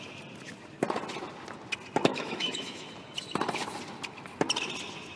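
Tennis rally on a hard court: a series of sharp pops about a second apart as the ball is struck by rackets and bounces on the court.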